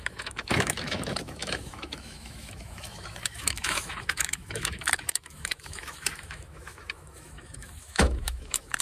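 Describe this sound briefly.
Rustling, clicks and knocks of someone moving about inside a car cabin, over a low rumble.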